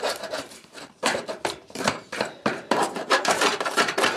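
Thin metal tool scraping and scratching old foam filler and adhesive out of the joint between corrugated metal roof sheets, in short, irregular strokes.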